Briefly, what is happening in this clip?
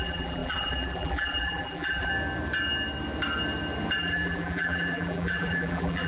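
A train rolling past with the rumble and clickety-clack of wheels on rail.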